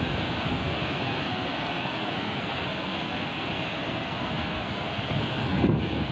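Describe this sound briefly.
Floodwater gushing through the open crest gates of the Kabini dam spillway: a steady, loud rush of falling water, with a few louder low gusts of wind on the microphone.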